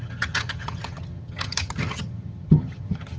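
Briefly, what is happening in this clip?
Foil wrappers and retail packaging of Pokémon trading card booster packs crinkling and tearing in the hands, in irregular crackles and short rips, over a steady low hum.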